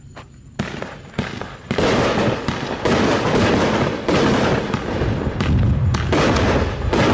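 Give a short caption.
Winda Fireworks 'Carolina Reaper' 500-gram, 20-shot fireworks cake firing.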